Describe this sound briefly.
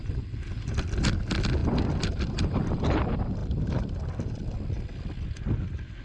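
Mountain bike riding over a dirt trail.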